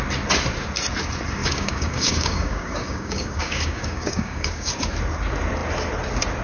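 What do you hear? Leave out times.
Hands wrapping tape around cut wires: scattered small clicks and crackles of the tape and wires being handled.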